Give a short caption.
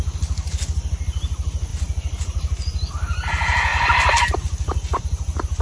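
Wild junglefowl cackling: a drawn-out call.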